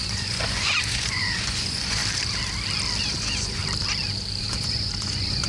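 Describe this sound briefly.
Jungle ambience: insects droning steadily at a high pitch, with many short bird chirps and calls scattered through it.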